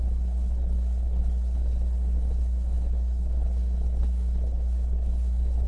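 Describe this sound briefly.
Steady low electrical hum with faint hiss; no other sound is on the soundtrack.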